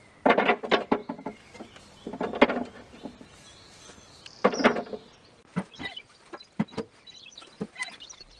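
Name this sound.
wooden slats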